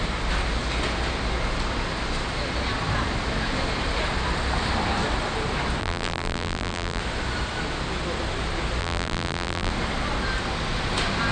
Walking on the streets, Traffic Sound, In the corner of the road, Bakery shop